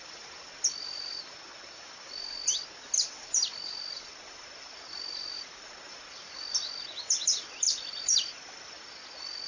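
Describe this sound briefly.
Saffron finch singing in short bursts of sharp, high chips, about half a dozen times.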